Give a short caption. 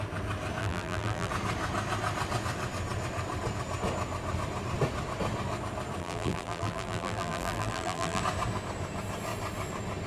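ALCO WDM-3A diesel locomotive's 16-cylinder ALCO 251 engine chugging under power as the train pulls away and gathers speed, heard from a coach close behind it, mixed with the clatter of the coach's wheels on the track.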